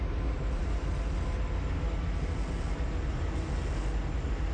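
Aerial ladder truck's engine running steadily with a continuous low rumble and a faint steady hum while the ladder is being moved.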